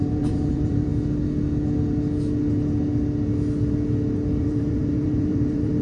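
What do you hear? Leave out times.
Steady cabin noise of an Airbus A330-900neo climbing after takeoff, heard from a window seat: the Rolls-Royce Trent 7000 engines and airflow make a constant drone, with two steady hums and a fainter tone that keeps dropping in and out.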